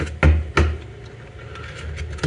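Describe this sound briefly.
Small clicks and taps of plastic and metal parts being handled and fitted inside an opened Portacount 8020A respirator fit tester.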